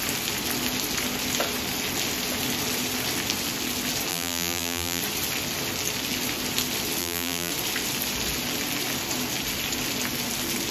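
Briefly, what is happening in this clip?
Steady thunderstorm rain falling: an even hiss of rain with scattered drip ticks.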